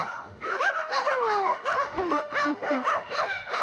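A dog making a quick run of short whines and yelps, each cry falling in pitch, about three a second.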